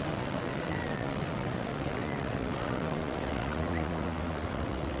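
Steady rush of surf and wind noise with the distant drone of a Pitts aerobatic biplane's engine and propeller faintly beneath it, the drone shifting in pitch as the plane manoeuvres.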